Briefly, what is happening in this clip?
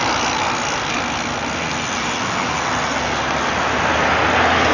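Cars passing on the road alongside, their tyre and engine noise swelling and fading away.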